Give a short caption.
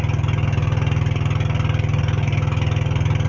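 Pumpboat engine running steadily with a constant low drone.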